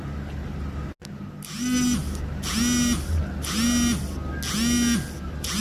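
An alarm starts about one and a half seconds in, sounding a pitched half-second tone about once a second, five times in a row: the alarm calling time on the fishing session. Before it there is only a faint steady low hum.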